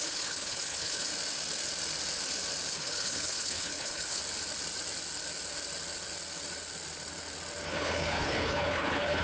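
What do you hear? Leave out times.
Handheld laser welder with wire feed running a weld bead along a steel T-joint: a steady hiss.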